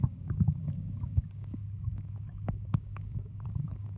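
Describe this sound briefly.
Muffled underwater sound picked up by a camera held beneath the surface.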